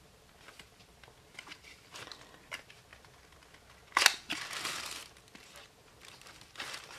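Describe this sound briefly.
Cardboard tarot deck box being handled and opened by hand.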